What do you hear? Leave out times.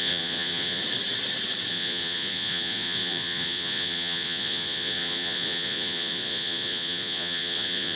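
Steady chorus of insects: a continuous high-pitched drone that holds at one level without a break.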